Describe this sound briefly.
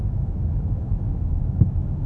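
Steady low road rumble inside the cabin of a Tesla Model S 85D electric car on the move, with no engine note. The heater fan is running on high.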